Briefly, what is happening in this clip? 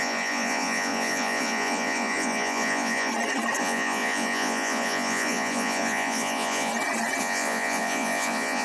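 Electric stand mixer running steadily at speed, its beater whipping butter into meringue to make Swiss meringue buttercream. A steady motor whine with an even pulsing from the turning beater.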